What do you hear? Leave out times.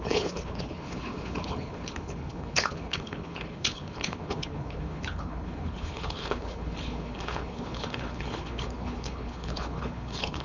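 Close-miked eating of steamed king crab: wet chewing and smacking of the crab meat, with many sharp clicks and crackles as shell and meat are pulled apart by hand.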